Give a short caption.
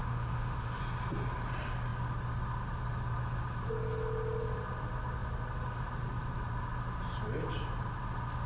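Steady low mechanical hum of room machinery in a large hall, with a fainter steady higher whine above it and a few faint brief sounds.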